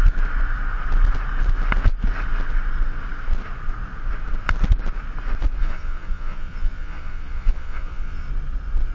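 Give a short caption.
Steady wind rumble and riding noise on a bicycle-mounted GoPro rolling along a concrete sidewalk, with scattered sharp clicks and knocks from bumps.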